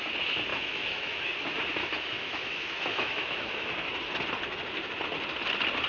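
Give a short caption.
Passenger carriages of a narrow-gauge steam train rolling past on snowy track, wheels clicking over the rail joints.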